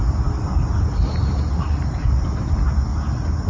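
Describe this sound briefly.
Outdoor summer ambience: a steady chorus of crickets and other insects over a fluctuating low rumble, with no distinct loud events.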